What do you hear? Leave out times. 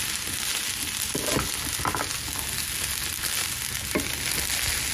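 Fried rice with sausage and snow peas sizzling in a skillet as a wooden spatula stirs and turns it, with a few sharp knocks of the spatula against the pan.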